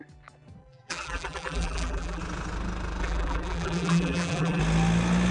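Car engine starting and running, its revs climbing about three seconds after it comes in. The sound begins abruptly about a second in and cuts off just as abruptly.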